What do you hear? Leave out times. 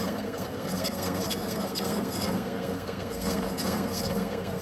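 Milling machine running while its gear cutter mills the teeth of a worm wheel: a steady machine hum under the grating of metal being cut.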